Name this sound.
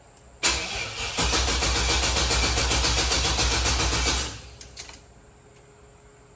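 engine starter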